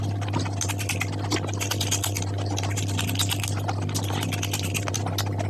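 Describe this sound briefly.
Close-miked eating sounds: irregular small clicks and crackles of chewing fried samosa pastry.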